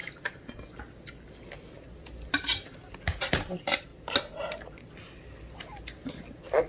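A small metal fork clicking and scraping against a plate in scattered, irregular taps as a toddler spears pieces of fruit.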